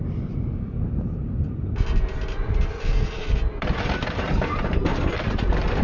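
Gravel crunching and crackling under the wheels of a John Deere 2510H anhydrous applicator as it is backed up, over a low engine rumble. The crunching starts about two seconds in and gets denser a little later.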